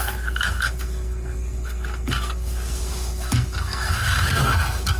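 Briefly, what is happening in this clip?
Lego plastic pieces being handled by hand: scattered sharp clicks and short light scrapes in a few clusters.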